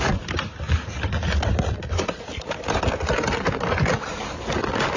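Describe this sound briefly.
Toy packaging being handled and opened: a cardboard box and a clear plastic bag of toy train parts, with continuous crackling, crinkling and scraping.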